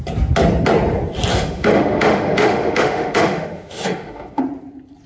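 A quick run of knocks on the cement-board side of a long trough mould, about three a second, stopping a little over three and a half seconds in, with one last knock about a second later.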